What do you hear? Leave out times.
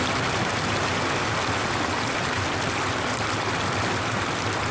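Flowing water.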